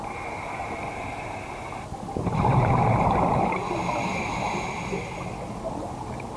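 Scuba diver breathing through a regulator underwater: a steady low wash of noise, with a burst of exhaled bubbles gurgling about two and a half seconds in for around a second and a half.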